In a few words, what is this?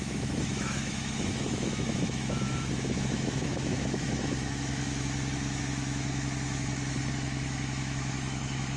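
boat engine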